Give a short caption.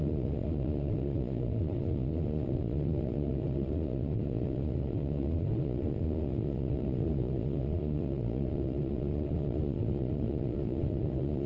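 Boeing 747-400 jet engines running at idle on the ground, heard inside the cabin next to the wing: a steady drone with an even hum.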